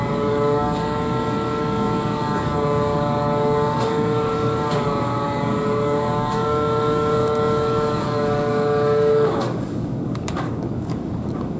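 O-gauge toy train rolling over three-rail track with a steady rumble. Over it runs a steady electric buzz that cuts off abruptly about nine and a half seconds in, followed by a few light clicks.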